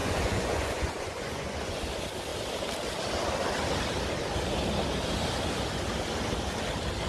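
Sea waves washing onto a rocky shore, a steady surf noise, with wind buffeting the microphone as a low rumble.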